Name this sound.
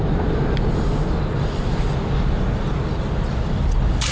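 water splash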